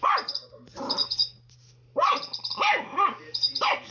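A Schipperke barking repeatedly at a toy chick, about five sharp barks. Between and over the barks comes a high, rapid chirping from the toy chick.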